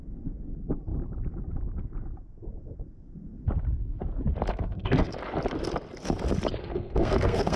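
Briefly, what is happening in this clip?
Wind rumbling on the microphone.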